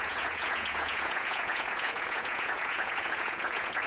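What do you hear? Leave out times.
A small crowd applauding, many hands clapping at once.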